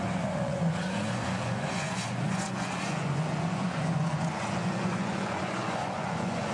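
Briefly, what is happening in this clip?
A pack of stockcars racing, their engines running hard, with the engine notes rising and falling as the cars accelerate and lift off through the corners.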